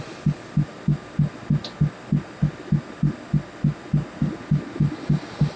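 Fingertips tapping on the collarbone point in EFT tapping: faint, dull taps at an even pace of about three to four a second.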